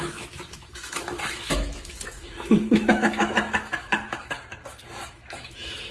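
A deer buck chewing watermelon: wet smacking and crunching, about three chews a second at its most regular. A brief low voice-like sound comes about two and a half seconds in.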